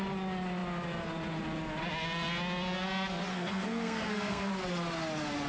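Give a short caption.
Honda MB100 two-stroke single-cylinder race engine, with a 28mm Mikuni roundslide carb and a home-made expansion pipe, running hard. Its pitch climbs and falls over and over as it is revved out, shifted and throttled off, with several sudden dips.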